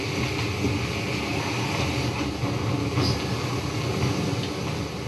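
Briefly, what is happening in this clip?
Experimental noise soundtrack.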